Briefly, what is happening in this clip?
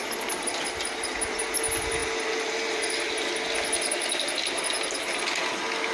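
LGB G-scale model trains running on garden railway track: a steady electric motor hum with scattered small clicks and rattles of wheels over the rails.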